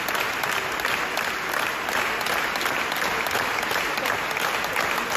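Theatre audience applauding steadily, a dense wash of clapping with some sharper single claps standing out.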